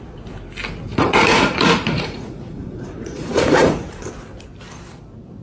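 Backpack zipper being pulled, in two short runs: a louder one about a second in and a softer one about two seconds later.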